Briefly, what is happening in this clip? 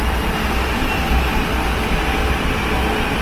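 ETS electric passenger train running in along the platform and slowing, with a steady low hum and a faint whine that falls slightly in pitch.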